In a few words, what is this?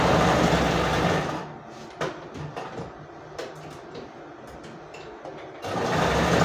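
sewing machine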